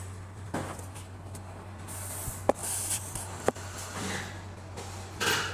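Handling noise on a workbench: a few sharp clicks and light knocks and short rustling hisses over a steady low hum.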